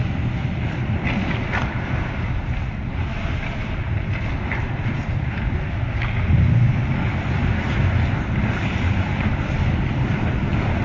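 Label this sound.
rumble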